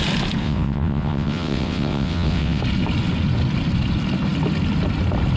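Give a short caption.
Water and whitebait poured from a plastic bucket onto a wooden-framed wire-mesh sieve, draining through the mesh into a tub below, over a steady low rumble.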